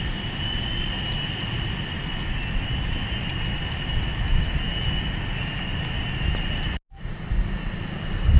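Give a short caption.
Steady chorus of insects giving an even, high, unbroken drone over a low rumble.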